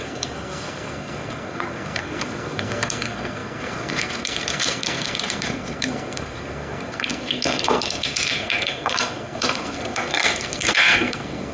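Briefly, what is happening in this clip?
Plastic and metal parts of an electric chain saw sharpener clicking and knocking as they are handled and fitted together by hand.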